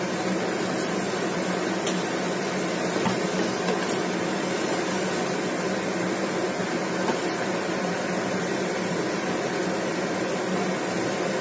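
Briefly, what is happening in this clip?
Steady whirring noise at a gas stove where a pot of stew is boiling, with a few sharp knocks of a wooden spatula against the stainless steel pot.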